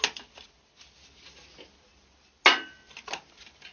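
A single sharp metallic clank about two-thirds of the way in that rings briefly, from metal engine parts being handled, with a few faint taps before it.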